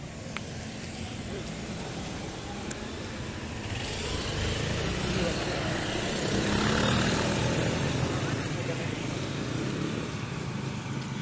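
Motor traffic passing close on a busy street: small motorcycles and scooters and cars going by, loudest as vehicles pass about seven seconds in.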